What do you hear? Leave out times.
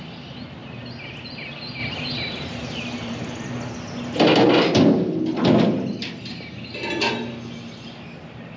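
Small birds chirping over a steady low hum.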